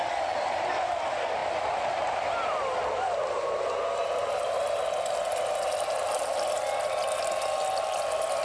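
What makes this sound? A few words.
urine stream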